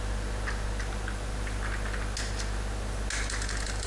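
Computer keyboard keystrokes: a few scattered key clicks, then a quick run of several keys a little after three seconds, over a steady low hum.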